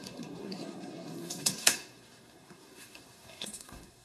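Rolling suitcase wheels rumbling across the floor, with two sharp knocks a little under two seconds in as the case reaches the stairs, then softer steps and knocks on the staircase.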